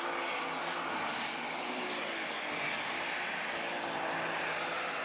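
Light super stock pulling tractor's engine running flat out under load as it drags the weight-transfer sled, a loud steady howl with a high whine that rises right at the start and then holds level.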